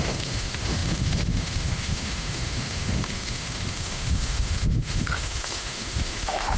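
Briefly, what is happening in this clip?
Sliced champignons, potato wedges and onion frying in plenty of oil in a pan over an open fire, a steady sizzle, with some stirring in the pan. Wind rumbles on the microphone.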